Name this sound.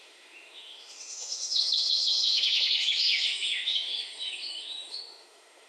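bird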